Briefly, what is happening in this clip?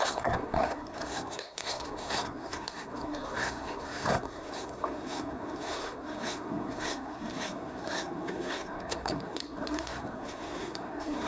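Foam sponge rubbing and dabbing acrylic paint onto a plastic bottle, in irregular short scratchy strokes with clicks and crackles from the handled plastic.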